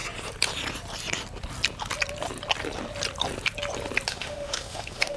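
People chewing and smacking their lips over mouthfuls of rice eaten by hand, a stream of small wet mouth clicks and smacks.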